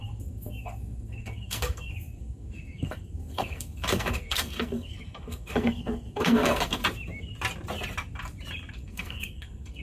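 Plastic interior trim being worked loose and pulled from a Jeep Grand Cherokee's rear cargo area: scattered clicks and knocks, loudest in a cluster a little past the middle. A small bird chirps repeatedly, one or two short chirps a second.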